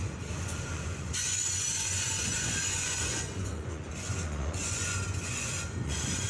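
Double-stack intermodal freight train rolling past close by: a steady low rumble of wheels on rail, with high-pitched wheel squeal that comes in sharply about a second in and returns a couple more times.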